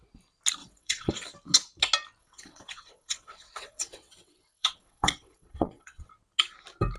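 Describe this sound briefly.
Two people eating rice and mutton curry with their hands: wet chewing and lip-smacking, with fingers scraping and clicking against their plates.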